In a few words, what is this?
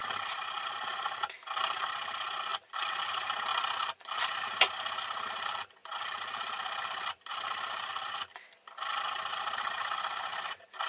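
hand file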